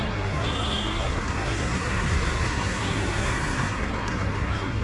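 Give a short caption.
Busy city street traffic heard from above: a steady mix of engines and tyres with frequent short vehicle horn toots.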